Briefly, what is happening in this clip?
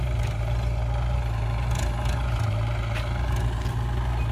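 Diesel engines of a JCB 3DX backhoe loader and a Mahindra 575 DI tractor running, with the engine note rising and falling as the loader works.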